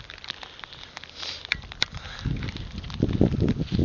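Rain crackling on the camera's microphone as scattered sharp ticks, with wind buffeting the microphone in a low rumbling gust from about two and a half seconds in.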